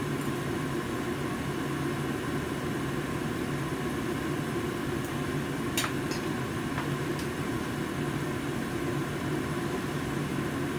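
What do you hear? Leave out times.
Steady hum and hiss of a lit gas stove burner heating a lidded steel pot of soup.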